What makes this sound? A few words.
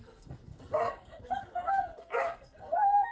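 dog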